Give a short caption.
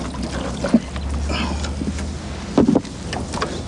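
Scattered knocks and scrapes of workers handling a concrete grave-vault lid, which is cracking as it is lifted.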